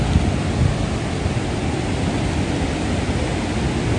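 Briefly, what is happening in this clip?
Steady rushing roar of a waterfall heard through the trees, an even noise with no rhythm.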